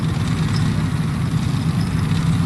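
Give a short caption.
Several tracked Ulan infantry fighting vehicles driving across open ground, their diesel engines running in a steady drone.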